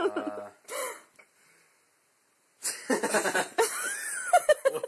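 A man's voice making wordless sounds: a short vocal sound at the start, a dead gap of about a second, then a longer, louder stretch of vocal noise with some hiss in it.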